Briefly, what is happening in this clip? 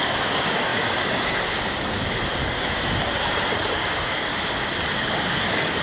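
Storm wind and rough, whitecapped lake waves breaking on the shore: a loud, steady rushing noise.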